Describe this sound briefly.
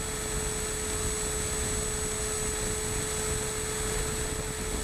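FPV model aircraft's motor and propeller running at a steady, unchanging pitch, a constant whine, picked up by the onboard camera over heavy wind rumble.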